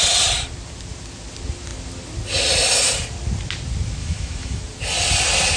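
Man mouth-inflating a 35-inch latex balloon: three loud, short, hissing breaths drawn in about every two and a half seconds, with quieter stretches between them while he blows into the balloon.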